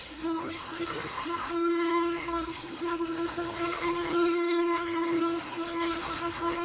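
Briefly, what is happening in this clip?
Steam locomotive whistle blowing over a loud hiss of escaping steam.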